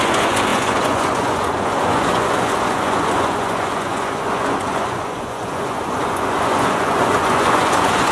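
Heavy rain pouring on a Scamp fiberglass travel trailer, heard from inside as a steady rush that eases slightly about halfway through.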